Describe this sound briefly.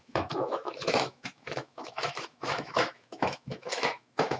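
A hockey card box being torn open and its Fleer Retro packs handled: bursts of tearing and crinkling wrappers with sharp clicks of cardboard.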